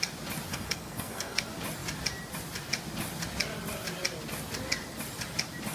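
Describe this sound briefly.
Fritsch Multiline pastry line running.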